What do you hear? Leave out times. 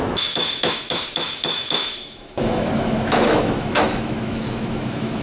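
Hammer striking thin sheet steel while a repair panel is shaped: a quick run of about six sharp, ringing metallic blows, with scrapes and knocks of the sheet being handled around them.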